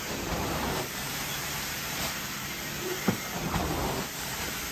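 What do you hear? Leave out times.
Carpet-cleaning hot water extraction: a steady hiss and rush of the wand's spray and vacuum suction, with scattered short knocks and clicks throughout.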